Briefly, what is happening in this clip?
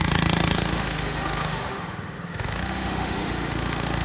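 Small engine of a motorized drift trike running and revving, its pitch rising and falling with the throttle.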